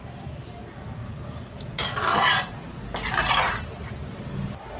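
Metal spoon scraping against the kadhai as the thick cucumber curry is stirred: two soft scrapes, about two seconds in and again a second later.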